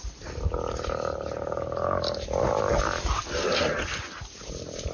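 Spotted hyena and African wild dogs calling at a contested impala kill. A drawn-out rasping call starts about half a second in and lasts nearly two seconds, then shorter, louder, harsher calls follow.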